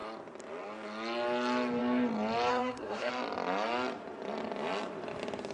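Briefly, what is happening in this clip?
DLE 30 single-cylinder two-stroke gas engine and propeller of a 72-inch RC Extra 330SC aerobatic plane flying overhead.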